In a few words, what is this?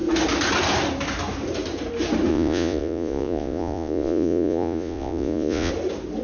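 pigeon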